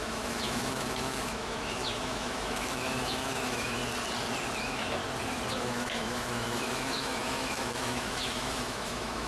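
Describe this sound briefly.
Carpenter bees buzzing at wisteria blossoms: a steady low hum that swells and fades as the bees fly close and away.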